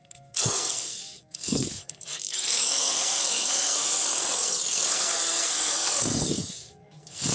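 Hand-held electric drill boring into the end of a metal handle held in locking pliers. It gives two short bursts, then runs steadily for about four seconds, its whine dipping now and then under load. It stops briefly and starts again near the end.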